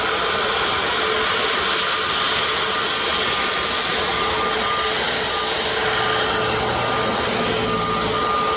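Twin jet engines of an Airbus A321neo airliner at taxi power: a steady jet whine over an even rush of air, with no rise or fall.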